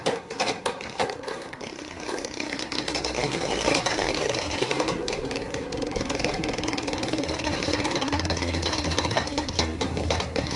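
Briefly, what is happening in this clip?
Beyblade-style spinning tops in a plastic battle stadium.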